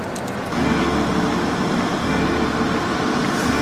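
A car running, a steady engine and road hum that sets in suddenly about a second in.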